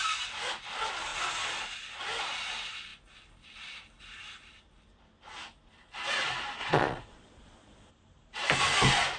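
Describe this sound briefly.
DC motors of a 3D-printed robot arm whirring and grinding in uneven surges as the arm swings, with a thin steady high whine over them.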